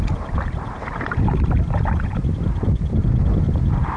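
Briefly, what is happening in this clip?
Wind buffeting the microphone on an open boat.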